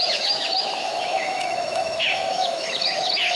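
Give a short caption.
Birds calling in the wild: a steady, wavering low call runs under repeated short, high ticking trills, with scattered sharp clicks.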